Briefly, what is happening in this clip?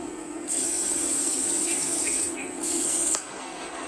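TIG welding arc from a Caldwell TIG 250 GP inverter welder, hissing and buzzing steadily on a steel plate.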